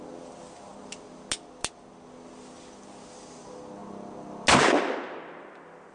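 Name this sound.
revolver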